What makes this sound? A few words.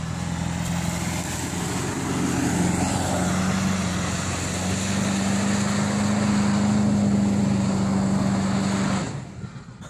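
SUV engine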